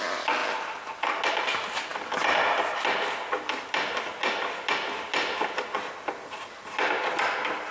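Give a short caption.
A hand screwdriver backing out the cross-head screws that hold a car tail light.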